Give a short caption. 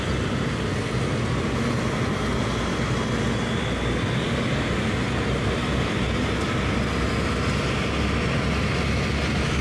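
Engine of a six-wheeled airport crash-rescue fire truck, a steady rumble as it drives along the runway past the listener.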